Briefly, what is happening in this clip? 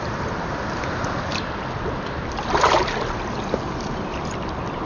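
Steady rush of river water flowing.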